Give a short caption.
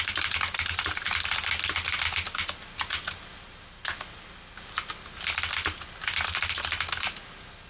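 Typing on a Leopold FC750R with spring-lubed Cherry MX Blue switches: clicky keystrokes in quick bursts with a few short pauses.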